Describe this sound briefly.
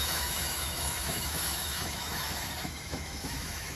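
Freight train passing on a curve.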